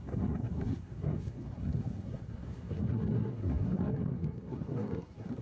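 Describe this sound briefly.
Wind buffeting the microphone, a low uneven rumble that swells and fades.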